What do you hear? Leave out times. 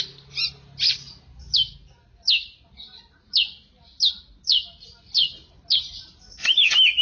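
White-rumped shama (murai batu) singing.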